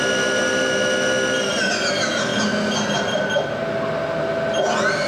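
Haas TM-1 CNC mill's spindle drive whining steadily at speed, then winding down with a falling whine about two seconds in. A couple of small clicks follow, and near the end the spindle spins up again with a rising whine that settles to a steady pitch.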